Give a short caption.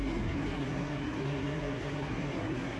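Steady mechanical hum holding one pitch over an even hiss.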